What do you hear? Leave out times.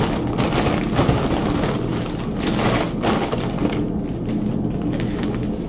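Clear plastic bag crinkling as it is handled and opened.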